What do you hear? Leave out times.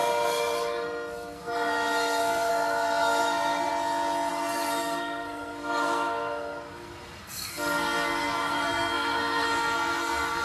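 CSX diesel freight locomotive's multi-chime air horn blowing a series of loud long blasts, with one short blast a little before the last long one, over the low rumble of a loaded coal train rolling past.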